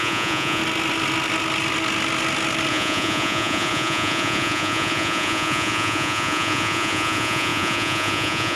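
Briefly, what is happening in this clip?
A tubewell pump running with a steady machine hum, while water gushes from its outlet pipe into a concrete tank and rushes down the irrigation channels.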